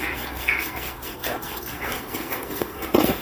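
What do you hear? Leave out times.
A rake scratching a horse's back: a faint, raspy rubbing of the tines through the coat.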